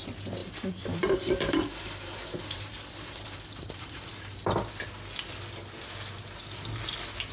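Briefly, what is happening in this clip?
Cornmeal sizzling as it is toasted in melted butter in a pan, stirred with a wooden spoon: the first roasting stage of kuymak. A few sharp knocks stand out.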